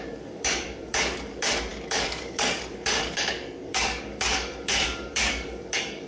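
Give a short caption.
Hand hammer striking a red-hot metal bar clamped upright in a bench vise.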